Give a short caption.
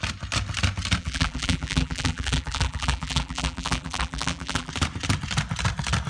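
Battery-powered Chubby Puppies Dalmatian toy hopping.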